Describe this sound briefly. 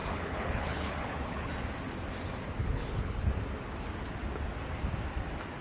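Aerosol tyre shine sprayed onto a car tyre in short hissing bursts.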